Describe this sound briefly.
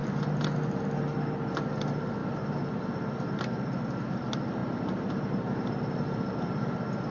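Diesel route bus running, heard from inside the cabin: steady engine and road noise whose engine note rises and falls, with light rattles and clicks from the bus's fittings.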